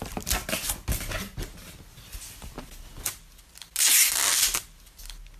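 Small rustles and clicks of something being handled. About four seconds in comes a short, loud rasping noise lasting under a second, the loudest sound.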